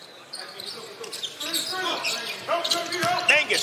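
Basketball sneakers squeaking on a hardwood court during live play, with the hall's background sound. Quiet at first, the squeaks grow busier from about two seconds in as the players move for the rebound.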